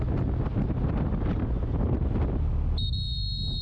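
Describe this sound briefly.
A motorcycle in motion, with wind rushing over the microphone and the engine running underneath.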